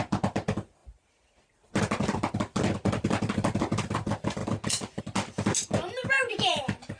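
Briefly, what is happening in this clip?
Drumsticks beating on pillows in quick, uneven strokes, a beginner hitting freely.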